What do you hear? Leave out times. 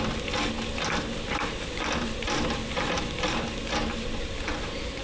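Stem cover tube of a Schiebel CM03 multi-turn actuator being screwed by hand into the handwheel.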